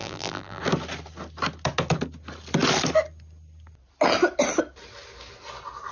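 A sick woman coughing: a hard burst of three coughs about four seconds in, the loudest sounds here. Before it, laundry rustling and knocking as it is pulled from a machine drum over a low steady hum.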